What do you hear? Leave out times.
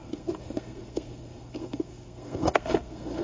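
Hard plastic door trim panel being lifted and shifted on a padded blanket: scattered light knocks and clicks.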